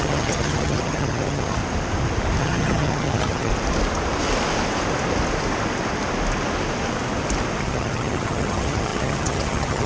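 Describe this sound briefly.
Continuous rush of river water flowing and churning around a whitewater raft, with oar blades splashing as they dip, and wind on the microphone.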